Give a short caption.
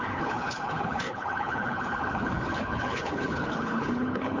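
Police car siren sounding continuously in a fast, rapidly pulsing wail, with engine and road noise beneath.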